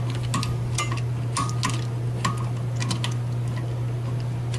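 Sharp metallic clicks at uneven spacing, roughly two a second, several with a brief ring, from a caliper windback tool being turned to screw a rear brake caliper piston back into its bore.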